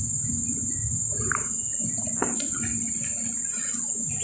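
Insects, such as crickets, keeping up a steady high-pitched trill, with a few brief bird chirps and a faint click about two and a half seconds in.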